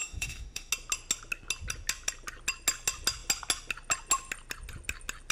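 A metal fork beating two eggs in a china bowl: quick, even clinks of the fork against the bowl's sides, about six a second, each with a short bright ring.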